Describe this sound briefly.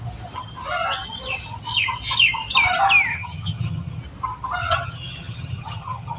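Birds calling and chirping, faint.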